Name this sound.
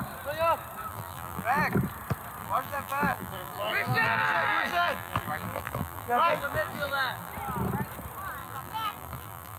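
shouting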